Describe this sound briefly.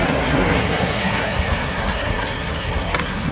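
Waves surging and breaking against jetty rocks, with wind rumbling on the microphone.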